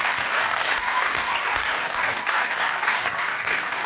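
Audience applauding, dense clapping mixed with some laughter.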